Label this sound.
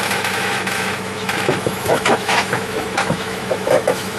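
paintbrush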